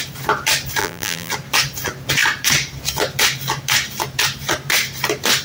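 A deck of oracle cards being shuffled by hand: faint, quick card-on-card flicks, about four a second.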